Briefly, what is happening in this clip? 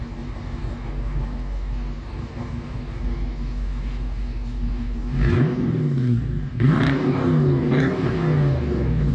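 A Dodge R/T's 5.7-litre Hemi V8 idling steadily.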